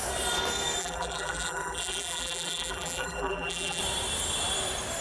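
Elevated metro train running on the viaduct, its wheels squealing as several steady high-pitched tones over a rumbling base, one tone shifting about two seconds in.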